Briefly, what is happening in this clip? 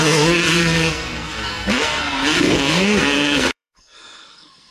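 Motocross dirt bike engine revving: it holds a steady high note.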